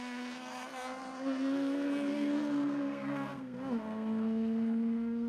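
Small hatchback race car's engine accelerating hard at full throttle. The revs climb for about three seconds, there is a quick upshift about three seconds in, then the engine holds steady at high revs until the sound drops away at the very end.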